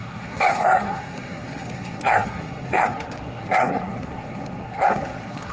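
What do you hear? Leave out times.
A dog barking: six short single barks at uneven intervals, the first two close together.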